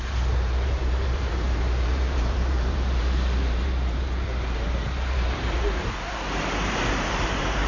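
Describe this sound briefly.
Wind buffeting the microphone and water rushing past a harbor ferry under way.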